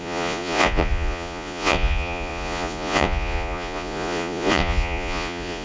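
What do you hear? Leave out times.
Wood being chopped.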